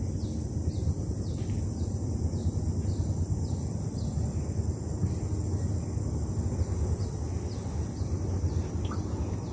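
Short, high, falling chirps repeating about twice a second from wildlife in the riverside vegetation, thinning out after the first half, over a steady low hum.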